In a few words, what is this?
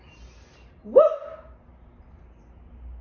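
woman's voice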